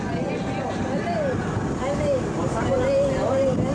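Women's voices talking and calling out over the steady noise of a boat's engine and the wind.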